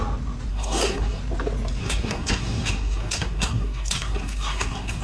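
People eating close to the microphone: chewing and crunching, with irregular sharp bites and mouth smacks.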